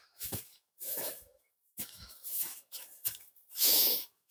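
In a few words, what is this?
footsteps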